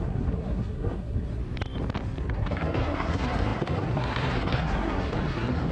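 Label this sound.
wind noise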